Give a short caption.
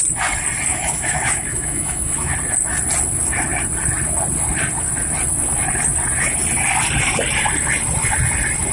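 Swamp evening chorus: insects buzzing in one steady high tone.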